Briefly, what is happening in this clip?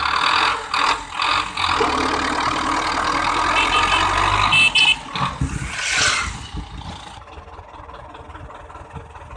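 Belarus tractor's diesel engine running, its sound swelling and dropping over and over as the front loader works.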